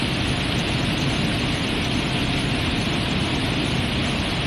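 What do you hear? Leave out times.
Steady rushing drone of a cooling tower running, an even hiss over a low rumble that holds constant.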